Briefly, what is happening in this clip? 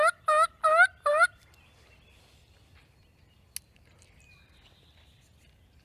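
Hen-turkey yelps blown on a hunter's mouth call.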